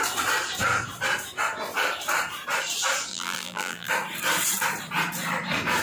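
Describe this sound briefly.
Black Labrador panting in quick, even breaths.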